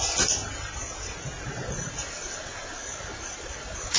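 Playing cards handled on a playmat: a couple of short card taps about half a second in, then quiet room noise.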